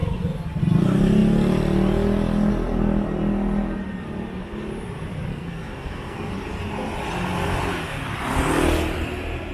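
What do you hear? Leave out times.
Street traffic on a city side street: a car passes close by.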